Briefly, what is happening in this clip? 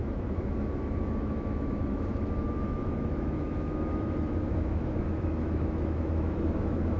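Daihatsu Gran Max engine and road noise heard inside the cabin while cruising on a highway: a steady low drone.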